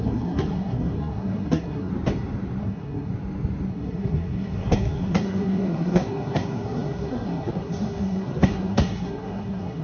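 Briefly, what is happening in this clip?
Comeng electric suburban train pulling out of a platform with a steady electrical hum.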